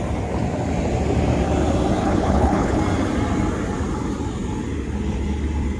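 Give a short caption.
An open golf cart driving past close by.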